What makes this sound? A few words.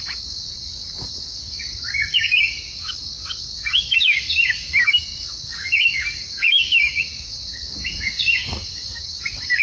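bulbul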